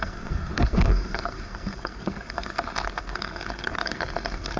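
Heavy rain striking a camera mounted on a moving motorcycle: a dense run of sharp drop taps over a low rumble, with a louder thump about a second in.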